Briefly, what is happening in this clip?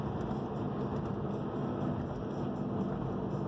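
Inside a 2006 Mustang's cabin.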